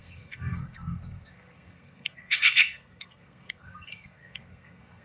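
Close eating sounds of a man eating with his fingers: small wet clicks and smacks, with two soft low thumps about a second in. A short, harsh bird squawk about two and a half seconds in is the loudest sound.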